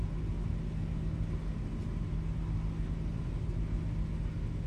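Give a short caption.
Steady low drone of a ferry's engines and machinery heard on deck while under way: a constant deep hum with an even rumble beneath and a faint higher whine, unchanging throughout.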